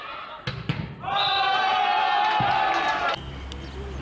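A volleyball is struck sharply twice, with voices around it. Then a loud held cry lasts about two seconds and cuts off suddenly.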